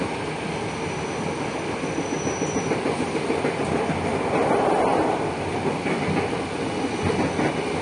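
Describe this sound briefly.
Running sound of a Tokyu 8500 series electric motor car with Hitachi traction motors, heard from inside the passenger cabin: a steady rumble of wheels and motors on the rails.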